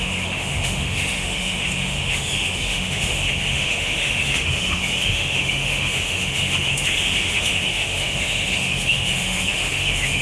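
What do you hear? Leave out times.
A large flock of 12-day-old broiler chicks peeping without pause in a dense, steady chorus, over the low, even hum of the poultry house's exhaust fans.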